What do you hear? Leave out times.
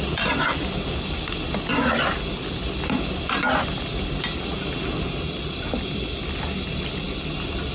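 Stir-frying shell-on snails with vegetable stems: metal spoons scrape and clack against a non-stick wok in irregular sharp knocks over a steady low sizzle.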